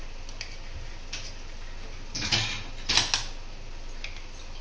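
Metal wire whisk scraping and knocking against a plastic measuring cup and a glass bowl as butter is scraped out, with a few light clicks and two louder scrapes about two and a half and three seconds in, over a low steady hum.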